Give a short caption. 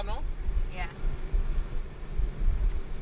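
Cabin noise of a Chevrolet TrailBlazer SS being driven: a steady low engine and road rumble, with wind coming in through the open driver's window.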